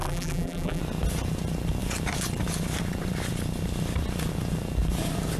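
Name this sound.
clicks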